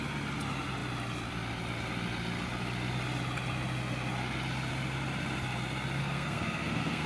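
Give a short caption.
Kubota M6040SU tractor's diesel engine running steadily under load as it pulls a rotary tiller through flooded paddy mud.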